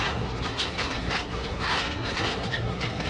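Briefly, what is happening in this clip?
Latex twisting balloons squeaking and rubbing in quick, irregular strokes as they are twisted and wrapped into a balloon hat, over the steady low hum of a train car.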